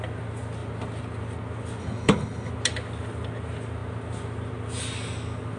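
Two sharp clicks about half a second apart, the first the louder, from hand work on parts in the engine bay, over a steady low hum; a brief soft rustle follows near the end.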